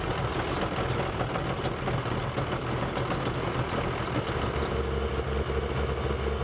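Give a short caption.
Ford TW-25 tractor's six-cylinder turbo diesel running loudly.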